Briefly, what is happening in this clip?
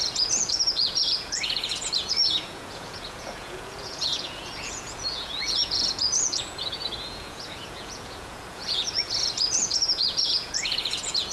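Dunnock singing.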